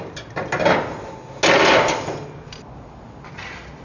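Metal clanks and knocks as a gas grill's cooking grate is set back down over the smoker box. There are a few knocks in the first second, then one loud clank about one and a half seconds in that rings briefly, and a couple of faint taps after it.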